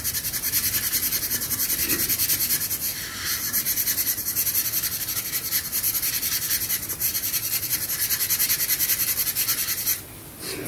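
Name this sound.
blending stump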